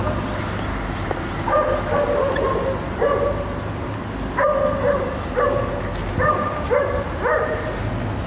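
A dog barking: about nine short barks at irregular intervals, over a low steady rumble.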